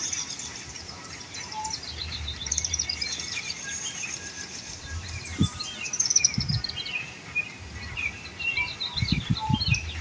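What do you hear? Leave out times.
Songbirds chirping and singing in quick high phrases throughout.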